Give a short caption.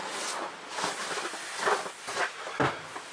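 Footsteps in boots and rustling as the canvas door flap of a tent is pushed open and walked through, with a few sharp knocks along the way.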